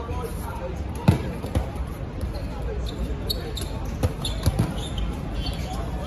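Dodgeballs smacking off the court and players during play: a loud hit about a second in, another soon after, then a quick run of hits a little past the middle. Players' shouts and chatter run under the hits.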